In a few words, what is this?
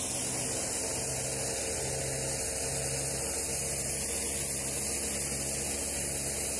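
wheat thresher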